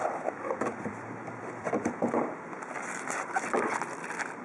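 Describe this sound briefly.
Cardboard trading card hobby box handled and its foil-wrapped card packs pulled out and stacked: crinkling foil with irregular knocks and scrapes of cardboard.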